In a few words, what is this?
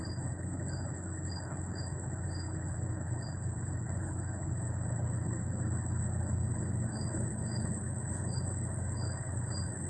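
cricket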